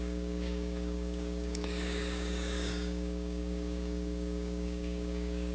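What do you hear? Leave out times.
Steady electrical mains hum.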